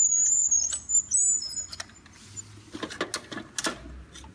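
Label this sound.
toy forklift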